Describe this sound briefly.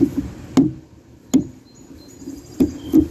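Felt-tip markers being handled.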